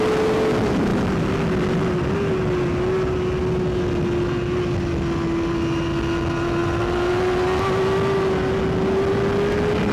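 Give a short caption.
BMW S1000RR inline-four superbike engine at high revs under hard riding, its note holding high and stepping down in pitch a few times as the rider shifts and rolls the throttle, over loud wind rush on the onboard microphone.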